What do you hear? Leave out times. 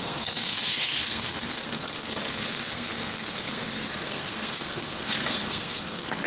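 Food sizzling steadily on a hot cooking stone.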